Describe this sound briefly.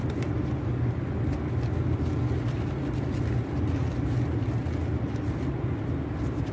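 Paper banknotes and gift-wrap paper being gathered and handled, with light crinkles and clicks here and there, over a steady low background hum.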